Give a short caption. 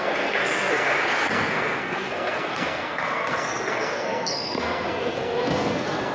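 Youth basketball game in an echoing gym: a basketball bouncing on the hardwood court under a steady mix of players' and spectators' voices calling out.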